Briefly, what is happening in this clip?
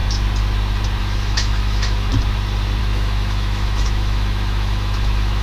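Steady low electrical hum with background hiss, and a few faint clicks from computer input as numbers are typed into a calculator.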